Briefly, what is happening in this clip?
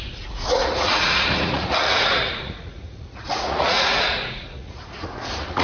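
Karate gi snapping on sharp strikes and blocks, with bare feet thudding on the mats during a solo kata. About eight sharp hits come at irregular spacing, each with a short echo.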